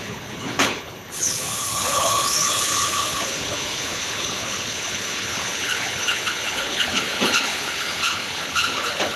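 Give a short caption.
Passenger coaches of a PKP Intercity TLK train rolling past a platform, their wheels knocking over rail joints with short squeals.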